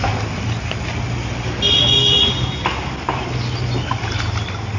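Steady low motor hum, with a short horn toot lasting under a second about two seconds in.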